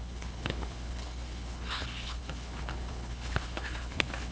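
Pages of a glossy photo book being turned by hand: soft paper swishes and light taps, with one sharper click about four seconds in.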